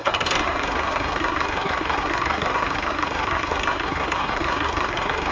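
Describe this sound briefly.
Tractor engine running in several separate stretches, each starting and stopping abruptly, with quieter gaps between them.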